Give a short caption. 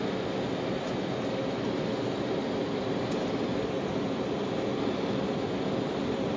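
Cabin noise inside an Embraer 190 taxiing, its CF34 turbofan engines at taxi power: a steady hum with several held tones.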